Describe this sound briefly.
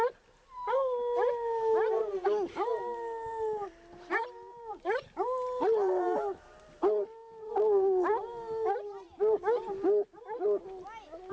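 A pack of hunting hounds baying while running a cougar, with several dogs' long, drawn-out calls overlapping and repeating.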